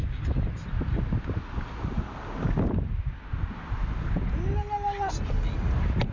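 Car interior driving noise: a loud, steady rumble of road and engine heard inside the cabin, with wind buffeting the microphone. A brief pitched vocal sound, like a short hum, comes about five seconds in.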